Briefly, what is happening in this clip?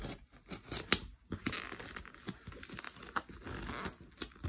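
Courier mailer envelope being handled and worked open by hand.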